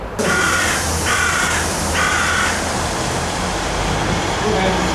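A crow cawing three times in quick succession, each caw about half a second long. From about four and a half seconds in, the low drone of a diesel multiple unit's engine comes in as it runs into the platform.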